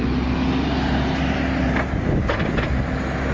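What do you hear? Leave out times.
Diesel engine of a Case wheel loader running under load, rising and falling in pitch as it revs, with crashing and scraping of sheet-metal siding and timber as the bucket pushes into a shed wall.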